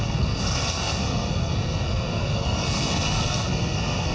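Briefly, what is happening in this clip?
Floodwater rushing through the wide-open spillway of the Jim Woodruff Dam and churning the river below: a loud, steady, deep rushing noise.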